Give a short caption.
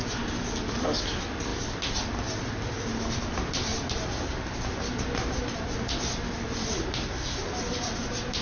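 Chalk scratching and tapping on a chalkboard as a line of script is written, in many short strokes over a steady low background hum.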